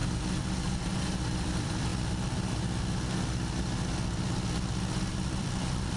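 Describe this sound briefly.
A 1929 Ford Tri-Motor's three radial engines running steadily in flight, heard from inside the cockpit as an even drone of low engine tones.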